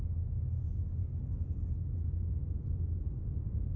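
Wind buffeting the action camera's microphone: a steady low rumble that flutters quickly in loudness.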